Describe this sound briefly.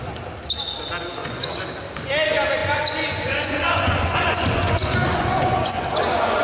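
Basketball being dribbled on a hardwood court, with repeated bounces, short high sneaker squeaks and players' voices calling out, echoing in a large, mostly empty arena.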